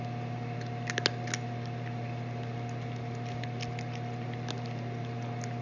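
A cat eating small dry treats: a quick cluster of little crunches and clicks about half a second in, then a few single clicks later, over a steady low background hum.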